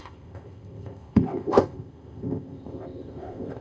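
Plastic dome camera housing and its power cable being handled: a few short clicks and knocks, the loudest just under two seconds in.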